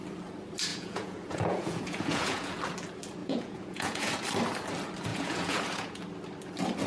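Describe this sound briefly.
Small cardboard box being handled and cut open: irregular scrapes, knocks and rustles of cardboard and packing tape as it is lifted, the tape slit and the flaps pulled open.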